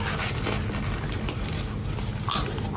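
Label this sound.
cornstarch crunching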